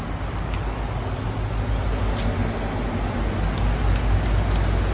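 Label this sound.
engine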